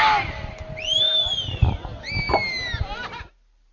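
Two long, high-pitched whistles from a rally crowd over background crowd noise, each rising and then falling in pitch. The sound cuts out abruptly about three and a half seconds in.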